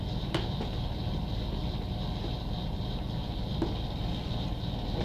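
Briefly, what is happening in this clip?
A steady low rumble of background noise, with a few short sharp clicks as a cardboard-and-plastic package is picked up and handled.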